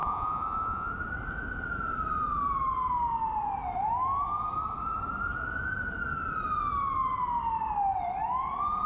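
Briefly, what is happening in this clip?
Emergency vehicle siren on the wail setting.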